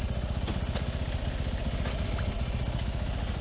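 Motorcycle engine running steadily with an even low throb and no revving, with a few light clicks.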